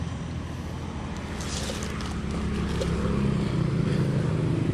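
A motor vehicle engine running steadily nearby, a low hum that grows a little louder toward the end. Brief scratchy noises about two seconds in.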